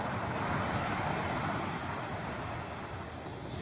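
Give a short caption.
Small waves breaking and washing on a sandy shore.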